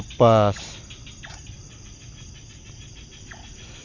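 Night insect chorus: a fast, even pulsing trill over a steady high drone, with a brief lower chirp twice.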